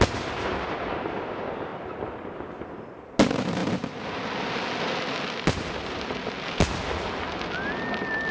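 Aerial firework shells bursting: four sharp bangs, the loudest about three and a half seconds in, over continuous crackling from the burning stars. A short whistle rises and falls near the end.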